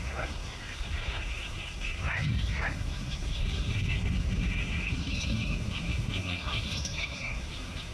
hohenau, habitat
habitat at the ponds of the former surgar factory of hohenau, in the background the road from the slovak border
Niederösterreich, Österreich, European Union, 2 July, ~14:00